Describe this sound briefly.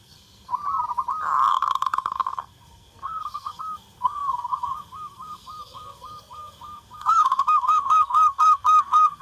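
Zebra dove (perkutut) giving its rattling 'kerot' call, the ngerot of a male in breeding condition: runs of quick staccato notes repeated in bouts with short pauses, several of them louder.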